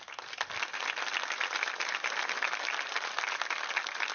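Theatre audience applauding, many hands clapping at once, starting just as the performers' sung closing line ends.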